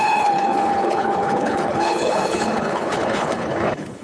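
Whistle of a 15-inch gauge steam locomotive, one long steady blast that sags slightly in pitch and stops about two seconds in, with a short second toot. The train runs on with carriage and rail clatter, which gives way near the end to quieter wind noise.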